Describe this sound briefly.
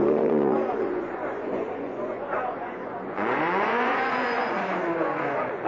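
Car engine revving among a crowd.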